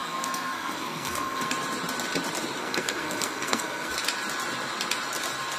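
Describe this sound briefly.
HO scale model freight train running past behind a Roco IORE locomotive pair: a steady motor whine with many quick, irregular clicks of the wagon wheels over the rail joints of newly relaid track.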